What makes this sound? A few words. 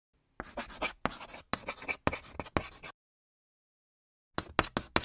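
marker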